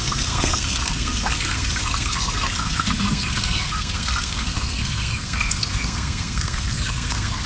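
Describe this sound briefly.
Water trickling into a roadside storm drain through its metal grate, over a steady low rumble.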